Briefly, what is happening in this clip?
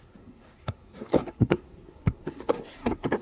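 Toiletry bottles and tubes being picked up, shuffled and set down on bathroom cabinet shelves: an irregular run of light knocks, taps and clatters.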